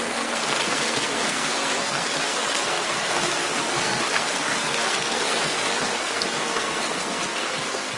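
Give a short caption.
Creek water flowing, a steady even rush.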